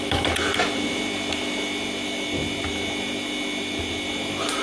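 A quick run of about six light clicks or taps in the first second, then quiet room tone with a faint steady hum.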